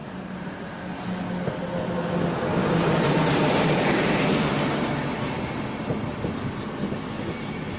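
NS class 1700 electric locomotive hauling intercity coaches past along a station platform: a low hum that grows loudest as the locomotive draws level about three and a half seconds in. The coaches then roll by with their wheels clicking over the rail joints.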